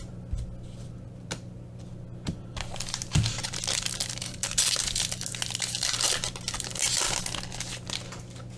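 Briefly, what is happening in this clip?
A Panini Mosaic soccer card pack's shiny wrapper is torn open by hand, crinkling and ripping.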